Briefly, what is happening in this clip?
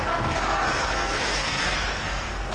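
Ice hockey play in an indoor rink: skates scraping the ice with a steady hiss, sticks and puck clacking, and sharp knocks against the boards now and then.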